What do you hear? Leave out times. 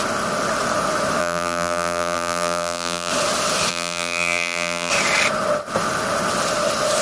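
Large bandsaw running steadily with a constant hum, its blade sawing through a log.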